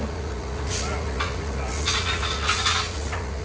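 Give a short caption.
Steel lifting chains clinking and scraping against metal as they are handled and hooked around a machine, with a few sharp knocks, over a steady low hum.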